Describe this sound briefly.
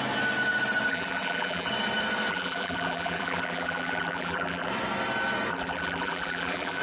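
Wood board band saw running and sawing a plank as its rollers feed it through.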